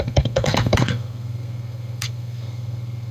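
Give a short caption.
Typing on a computer keyboard.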